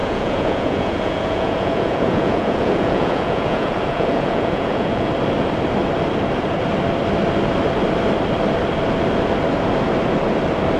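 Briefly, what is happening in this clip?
Honda Bros 160's single-cylinder four-stroke engine running at a steady cruising speed, with heavy wind rush over the action camera's microphone. The engine holds one steady tone, with no gear changes or revving.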